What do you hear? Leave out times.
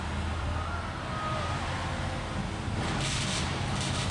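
Steady low machine hum.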